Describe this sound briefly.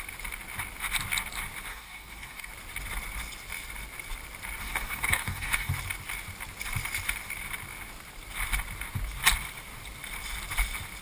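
Mountain bike riding fast down a dirt and rocky singletrack, heard through an action camera's housing: a steady low rumble of tyres and wind on the microphone, with frequent knocks and rattles as the bike hits roots and stones.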